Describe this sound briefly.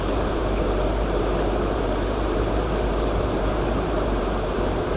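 A steady, unchanging mechanical-sounding drone, like machinery running.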